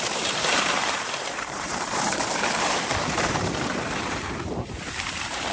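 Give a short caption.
Skis scraping and swishing on snow through a run of turns.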